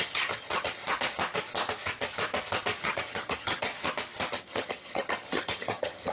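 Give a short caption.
Tarot deck being shuffled by hand.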